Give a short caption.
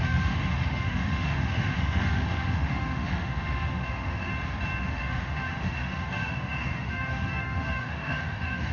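A long CN train rolling steadily through the grade crossing, its cars rumbling past, with the crossing's warning bell ringing steadily over it, heard from inside a car.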